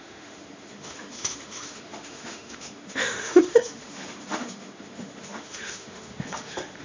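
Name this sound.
dog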